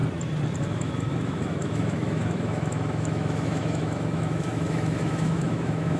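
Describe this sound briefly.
Town street traffic heard from a moving vehicle: a steady low engine drone with motorcycles and road noise around it.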